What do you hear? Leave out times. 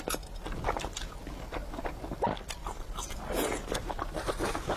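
Close-miked eating of rice noodles in broth: irregular wet chewing, mouth smacks and clicks, with short slurps now and then.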